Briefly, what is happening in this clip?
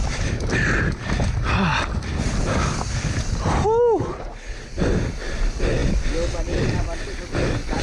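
A mountain bike running down a rough dirt trail, wind rushing over the camera's microphone and the bike rattling over the ground in a steady rumble, with a few brief pitched sounds over it.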